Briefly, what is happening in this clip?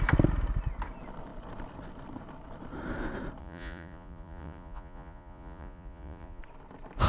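KTM Duke 390 rolling to a stop with its engine dead, its fuel run out: tyre noise on the road and wind rush.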